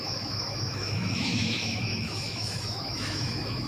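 A steady, high-pitched insect trill, like a cricket's, running unbroken over a low background hum.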